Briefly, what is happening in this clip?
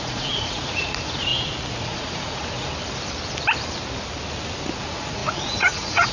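Turkey calling.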